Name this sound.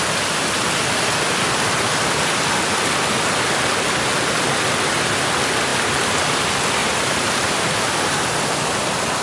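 stream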